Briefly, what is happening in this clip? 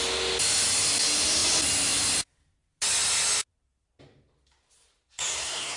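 A circular track saw running and cutting through a wooden panel along its guide rail.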